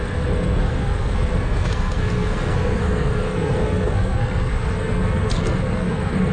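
A vehicle running steadily: a continuous low rumble with a steady hum above it, and a couple of faint clicks.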